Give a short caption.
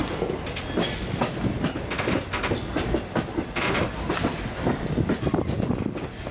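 Passenger car of a moving train running over the rails, with a steady low rumble and a dense, irregular clatter of wheel clicks and knocks as the car rattles along.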